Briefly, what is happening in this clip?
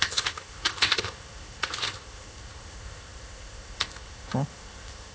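Computer keyboard typing.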